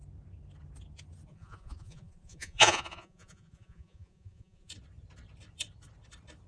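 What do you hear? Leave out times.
Hand tools and small parts clicking and knocking during car wiring work.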